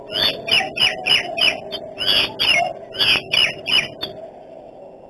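Common myna giving a rapid run of about a dozen short, sharp calls, roughly three a second, which stops about a second and a half before the end.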